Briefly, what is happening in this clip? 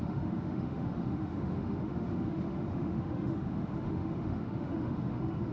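Steady cabin noise of a Boeing 737-800 in flight, heard from a window seat beside the wing: its CFM56 turbofan engine and rushing air make a loud, even, low rumble that does not change.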